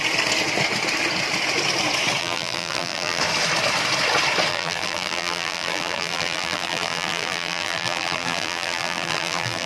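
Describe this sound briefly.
Water pouring from a spout into a swimming pool that is being filled, a steady splashing rush.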